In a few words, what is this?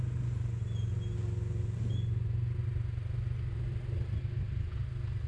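vehicle engine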